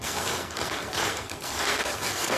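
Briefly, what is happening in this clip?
Paper and gift-bag tissue rustling and crinkling as packaging is handled, in short irregular bursts.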